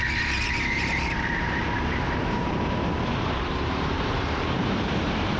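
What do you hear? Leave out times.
Go-kart engine running hard at racing speed, heard on board the kart.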